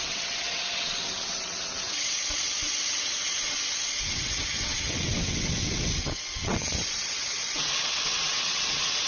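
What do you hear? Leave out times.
Angle grinder with an abrasive disc grinding the steel of a chisel clamped in a vice: a steady, loud, high-pitched grinding noise with a few sudden shifts in tone.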